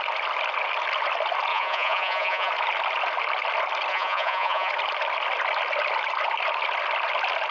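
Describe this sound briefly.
Small stream trickling and splashing over rocks in a little cascade: a steady, even rush of water.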